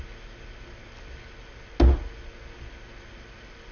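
A single sharp knock about two seconds in, like a hard object set down or bumped on a desk, preceded by a softer low thump at the start.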